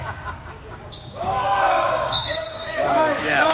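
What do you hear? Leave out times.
Indoor volleyball play in an echoing school gym.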